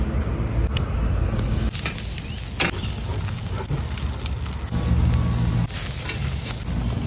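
Meat and corn sizzling on a metal grill grate over a live charcoal fire, with crackling and a few sharp clicks of tongs on the grate, over a low steady rumble.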